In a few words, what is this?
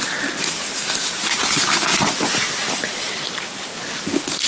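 paper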